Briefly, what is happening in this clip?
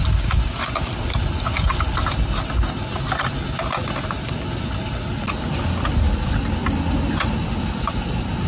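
Handling noises of a diecast Mack front-loader garbage truck model and its toy dumpster.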